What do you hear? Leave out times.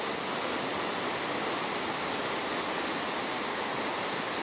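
Floodwater pouring over an overflowing dam spillway and rushing through a rocky channel below, a steady unbroken rush of whitewater. The dam is spilling because the reservoir is at its maximum level after heavy rain.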